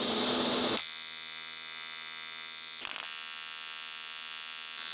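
TIG welding arc buzzing steadily while tacking aluminium angle. The buzz is briefly interrupted and restruck about a second in and about three seconds in.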